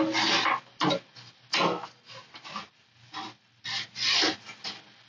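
Metal parts of a Porter Cable 9-inch benchtop bandsaw being handled as it is closed back up after a blade change: a run of short scrapes and rubs, with a sharper clack a little under two seconds in.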